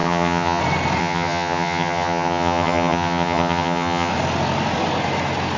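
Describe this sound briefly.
Diesel engine of an Escorts Hydra 12 pick-and-carry crane running steadily as the crane drives and works.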